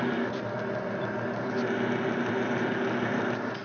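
Electric leather edge-burnishing machine running with a steady motor hum as strap edges are burnished, winding down a little before the end.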